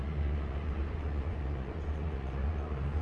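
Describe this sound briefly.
Steady low rumble of engine noise with a hiss above it, unchanging throughout.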